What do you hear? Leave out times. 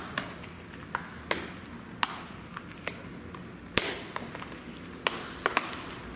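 Baseballs smacking into leather gloves during catch practice.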